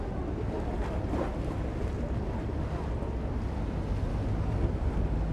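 Motorboat traffic on the Grand Canal: water-taxi launch engines running with a low rumble, and wake water sloshing, with wind on the microphone. The engine hum grows stronger near the end as a launch passes close.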